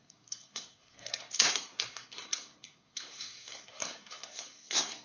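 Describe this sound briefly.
A paper shipping envelope being torn open and handled.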